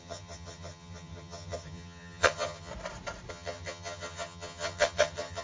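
Paintbrush stippling and dabbing on a plastic scale model tank's hull: a faint, quick run of soft taps, about four or five a second, with a sharper click about two and a half seconds in.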